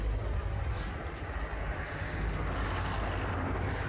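Steady outdoor rumble and hiss with a heavy low end, swelling about three seconds in.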